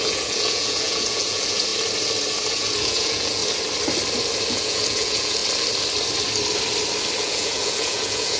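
Steady sizzling of meat masala frying in a pot: an even hiss that holds at the same level throughout.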